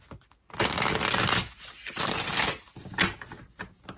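A deck of tarot cards being shuffled by hand in two rustling runs of cards slipping against each other, then a single sharp click near the end.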